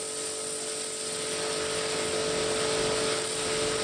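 Pressure washer running steadily: the steady hum of its pump motor under the loud hiss of the water jet spraying onto stone patio slabs to rinse them off.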